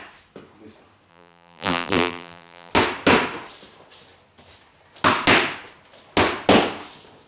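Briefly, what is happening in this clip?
Boxing gloves punching leather focus mitts: about twenty sharp smacks, mostly in pairs with some quick runs of three or four, each ringing briefly in the hall.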